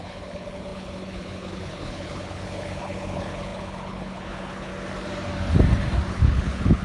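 Electric floor fan running with a steady hum. Near the end its air stream starts buffeting the microphone in loud, irregular low gusts.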